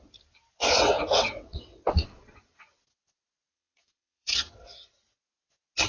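Eating by hand: a short rustling scrape of rice being mixed with the fingers on a brass plate about half a second in, then a few brief clicks and mouth smacks, the sharpest near the end as a handful goes into the mouth.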